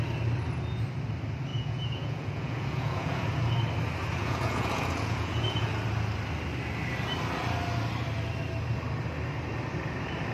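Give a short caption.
Road traffic in a jam: vehicle engines running, with a steady low engine hum under changing road noise.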